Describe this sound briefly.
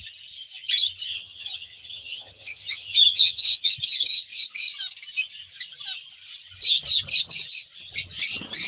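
A flock of peach-faced lovebirds chattering: dense, rapid, high-pitched chirps overlapping without pause, swelling and easing in waves.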